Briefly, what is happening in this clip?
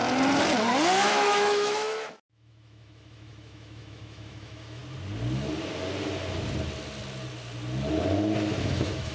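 Nissan 350Z's 3.5-litre V6 through a Buddy Club 2.5-inch cat-back exhaust, revved on the spot from idle. It is blipped a few times with idling between.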